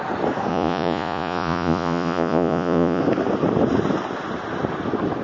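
Steady rushing noise of a Bombardier CRJ regional jet's rear-mounted engines on landing approach, mixed with wind buffeting the microphone.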